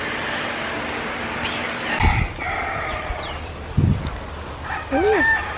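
A rooster crowing, one drawn-out call starting about two seconds in, with a couple of low thumps on the microphone.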